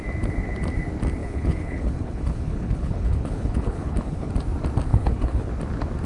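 Model train rolling along the track, a steady low rumble of wheels on rail with scattered sharp clicks. A thin steady high tone sounds over it and stops about one and a half seconds in.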